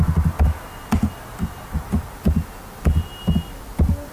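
Computer keyboard being typed on: a run of irregular, dull key taps, about three or four a second, as a short line of text is typed.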